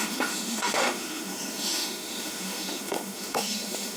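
Metal cooking pot knocking and clinking against the metal pan supports of a portable gas stove as it is set down and settled: a few short, sharp knocks, the loudest about a second in and two more near the end.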